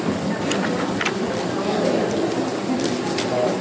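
Low murmur of many people in a large hall, with a few sharp cracks of matzah being snapped in half at the tables.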